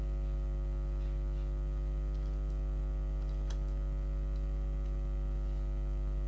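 Steady electrical mains hum in the recording, a low buzz with a ladder of even overtones that does not change, with a faint click about three seconds in.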